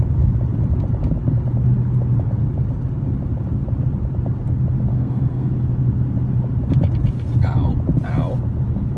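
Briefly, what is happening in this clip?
Car cabin noise while driving: a steady low engine hum and road rumble.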